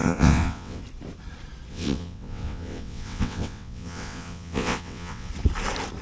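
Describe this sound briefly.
A large rock being shifted by hand in a dirt trench and a lifting sling wrapped around it: irregular scuffs, scrapes and thumps of stone and soil, with short effortful grunts.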